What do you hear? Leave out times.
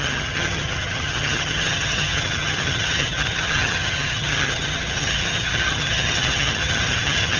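Cruiser motorcycle engine running steadily at road speed, with wind rushing across the microphone.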